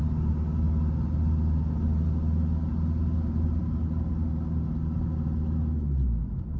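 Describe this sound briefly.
A 1968 Volkswagen Baja Bug's air-cooled flat-four engine running as the car drives, heard from inside the car.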